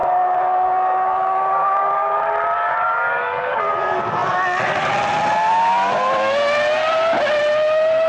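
A 2004 Formula One car's 3.0-litre V10 engine at high revs, a single high-pitched note. Around four seconds in the note drops and breaks up as the car comes through a corner, then climbs steadily as it accelerates away, with quick upshifts heard as brief breaks near the end.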